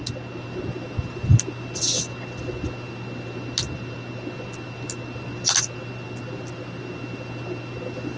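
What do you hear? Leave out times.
Scattered small taps, clicks and short crinkly, scratchy rustles of adhesive tape being pulled and pressed by hand onto a Tyvek paper flap on a cutting mat.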